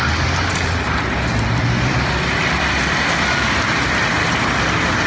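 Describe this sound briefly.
Road traffic: cars driving past at close range, a steady mix of engine and tyre noise.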